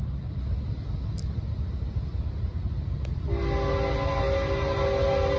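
Locomotive's multi-chime air horn sounding one long chord, starting a little past halfway, over a steady low rumble.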